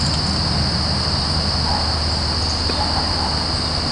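Steady high-pitched chorus of crickets, with a faint low hum beneath it.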